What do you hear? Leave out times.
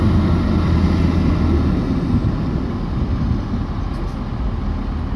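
Heavy diesel earthmoving machinery at work.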